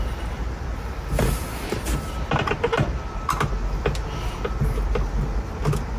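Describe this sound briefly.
Phillips screwdriver backing out the screws of a Toyota Highlander sun visor mount: scattered, irregular light clicks and ticks of the tool and screw against the plastic mount.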